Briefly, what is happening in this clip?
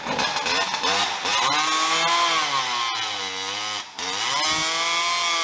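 Farmertec G395XP 94cc two-stroke chainsaw engine with a bolt-on tuned expansion-chamber exhaust pipe, running on a chainsaw dyno.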